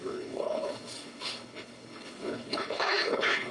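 A dog whining: a short whimper that rises and falls in pitch, then two loud, short noisy sounds about two and a half seconds in.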